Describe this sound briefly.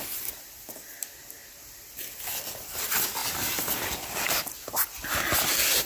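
Hands handling the fabric cover and foam padding of a SubPac M2 wearable.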